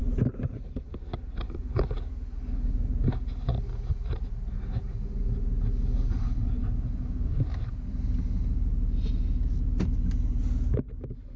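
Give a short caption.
Straight-piped 1994 Chevy S10 pickup's exhaust, muffler removed, giving a loud low drone inside the cab while driving.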